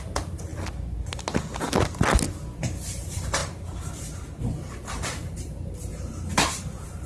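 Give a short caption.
Scattered sharp taps and slaps from hands batting and handling a soft plastic toy bubble.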